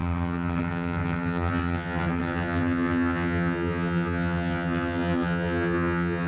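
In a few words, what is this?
vehicle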